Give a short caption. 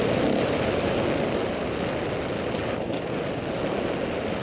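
KTM 450 XC-W dirt bike's single-cylinder four-stroke engine running steadily under way, with wind rush on the on-board microphone.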